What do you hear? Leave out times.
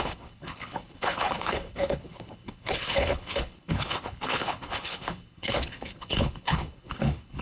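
Irregular knocks, thuds and rustles of a whole green onion stalk and onion halves being laid into the metal inner pot of an electric pressure cooker.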